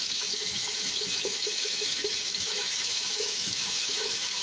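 Crushed garlic sizzling in hot cooking oil in a frying pan: a steady hiss with small scattered crackles as the garlic fries toward light brown.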